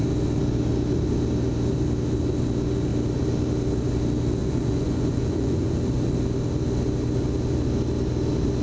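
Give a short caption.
Light aircraft's engine running steadily in flight, a constant drone that holds one pitch, with a thin steady whine above it and wind noise over the microphone.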